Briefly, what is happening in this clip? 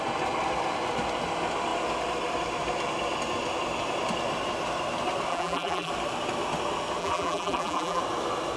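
O gauge model trains running on three-rail track: wheels rolling with a steady diesel engine sound from a locomotive's onboard sound system.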